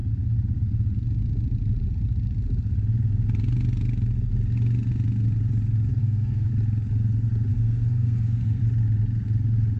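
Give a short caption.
ATV engine running steadily at low revs over a rough trail.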